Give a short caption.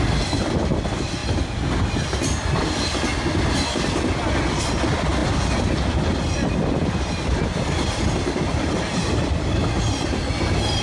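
BNSF intermodal freight train of flatcars loaded with truck trailers and containers rolling past close by: a steady rumble with a running clatter of wheels over the rail joints and crossing.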